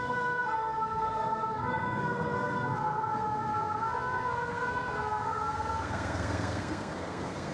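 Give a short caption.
Paris Fire Brigade rescue truck's two-tone siren, alternating steadily between a high and a low note.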